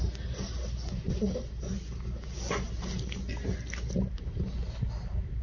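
A bulldog puppy chewing, faint, with a few short soft clicks and crunches scattered through.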